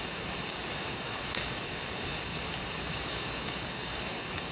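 Small wood campfire crackling faintly with scattered soft ticks, and one sharp pop about one and a half seconds in.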